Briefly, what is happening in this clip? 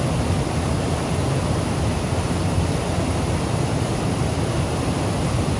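Creek water rushing steadily, an even, unbroken hiss.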